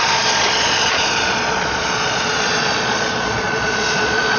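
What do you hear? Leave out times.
Radio-controlled model B-26 flying past.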